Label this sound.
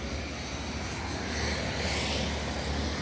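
traffic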